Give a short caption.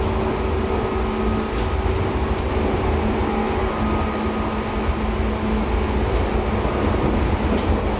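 Seibu 2000 series electric train running, heard from inside the car: a steady low rumble of wheels on rail, with an even hum of several steady tones over it.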